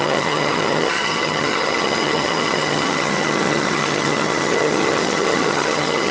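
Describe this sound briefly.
Bombardier R62A subway cars rolling out of the station, the wheels running over the rails in a steady loud rush. A high squeal of wheels on rail rides over it the whole way.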